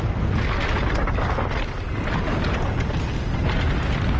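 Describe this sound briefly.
Wind buffeting the microphone at speed over the rattle of a mountain bike racing down a rough dirt trail, tyres and bike clattering over roots, rocks and gravel.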